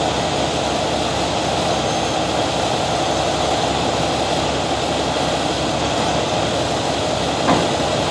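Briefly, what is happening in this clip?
Heavy rotator wrecker's diesel engine running steadily, driving the boom hydraulics as it slowly lifts and rolls a water-loaded tanker trailer.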